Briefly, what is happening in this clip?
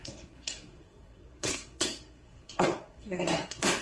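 Mahjong tiles clacking as players draw, set down and discard them on a felt-covered table.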